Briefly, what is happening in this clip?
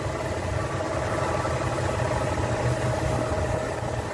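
Car engine idling steadily with the air-conditioning compressor running as refrigerant from a can is charged into the system.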